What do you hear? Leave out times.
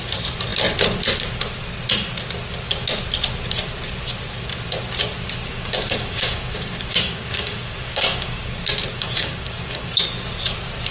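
Small screwdriver turning a screw in a plastic terminal strip to clamp a wire, giving light, irregular clicks and ticks.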